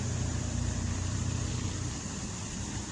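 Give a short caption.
Fountain water jets splashing steadily into the pool, a constant hiss of spray.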